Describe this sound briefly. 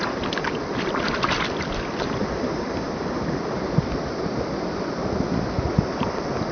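River water running steadily, the river high after rain.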